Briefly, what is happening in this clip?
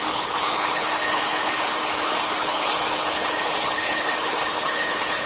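Conair handheld hair dryer running steadily on spray paint on a stencilled canvas: an even rush of blown air with a constant high whine.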